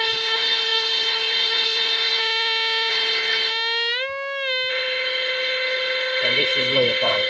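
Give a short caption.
ZOIC PalaeoTech Trilobite air scribe, a pneumatic fossil-preparation air pen, running free at full power on 90 psi line pressure: a steady, high buzz.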